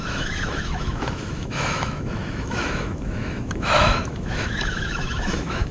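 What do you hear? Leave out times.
An angler's strained gasps and grunts of effort while fighting a large fish on a jigging rod, several of them.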